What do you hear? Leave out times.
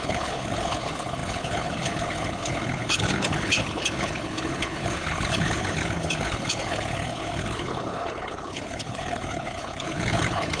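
Tractor diesel engine running steadily under load while it pulls a mounted tine plough through dry soil, with a few sharp clicks.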